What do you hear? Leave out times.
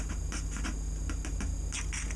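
Pencil tip rubbing a Letraset dry-transfer letter down through the backing sheet onto a paper meter scale: a run of short scratchy strokes.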